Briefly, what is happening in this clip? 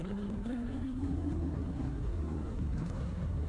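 BMW G310GS single-cylinder engine running at road speed under heavy wind rumble on the microphone.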